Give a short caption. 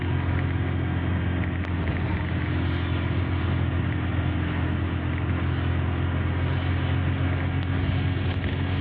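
A moving vehicle's engine hum and road noise, steady throughout.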